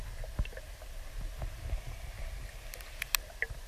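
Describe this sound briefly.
Muffled low rumble of water moving around a submerged camera, with a few sharp clicks and ticks scattered through it.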